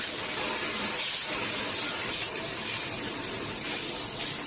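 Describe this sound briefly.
Water spraying steadily from a Cobbe filtered handheld shower head onto the shower wall and bathtub.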